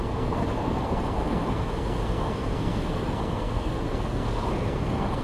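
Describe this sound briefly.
Suzuki Burgman 125 scooter cruising steadily at road speed: wind rushing over the microphone with the engine droning underneath and a steady hum.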